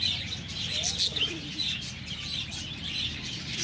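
A flock of budgerigars chattering: many overlapping high chirps and warbles, with one louder chirp about a second in.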